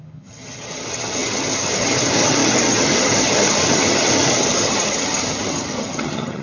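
A shower running: water spraying from the shower head onto the cubicle wall and floor, a steady hiss that comes in about half a second in and fades away near the end.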